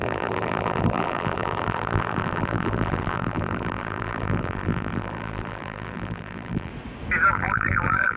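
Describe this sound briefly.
Diesel engine of a Doosan road-rail wheeled excavator running as it travels along the track.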